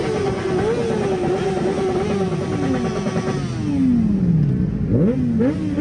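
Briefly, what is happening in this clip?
Sport motorcycle engines revved in place.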